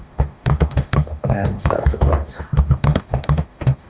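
Typing on a computer keyboard: a quick run of keystrokes in short clusters with brief pauses, as a line of code is entered.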